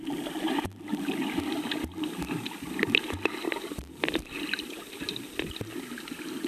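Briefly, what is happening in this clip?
Underwater sound picked up by a handheld camera during a snorkel dive: a continuous muffled rush of water with frequent irregular knocks and clicks.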